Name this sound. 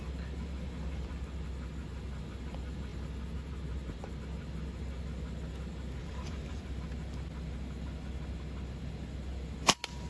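air rifle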